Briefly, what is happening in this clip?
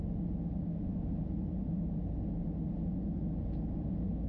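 Steady, deep cabin drone of a Boeing 767-300ER in flight, heard inside the passenger cabin: the jet engines and rushing airflow, running evenly without change.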